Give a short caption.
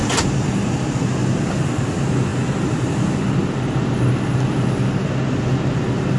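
New York City subway train running in the tunnel, heard from inside the car: a steady rumble of wheels on rail with a low motor hum.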